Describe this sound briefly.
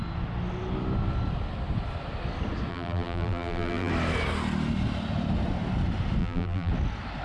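Steady wind and road rumble from travelling along a paved highway.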